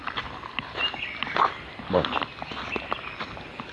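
Footsteps crunching on loose river pebbles and stones, with uneven clicks and clacks as the stones shift underfoot and one sharper clack about one and a half seconds in.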